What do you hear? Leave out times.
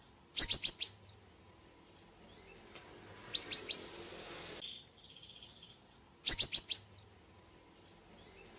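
A caged siri-siri songbird calling.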